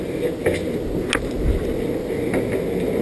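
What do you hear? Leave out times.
Skateboard parts being handled during assembly: scattered knocks and sharp clicks from the deck, trucks and hardware.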